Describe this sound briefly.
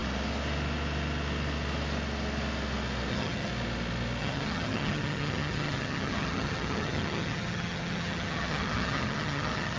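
Yanmar four-wheel tractor's diesel engine running steadily while it pulls a rotary tiller through a wet rice paddy.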